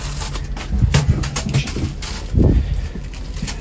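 A few knocks and bumps of things being handled in a wooden drawer, the loudest a dull thump a little past halfway, over a low steady hum.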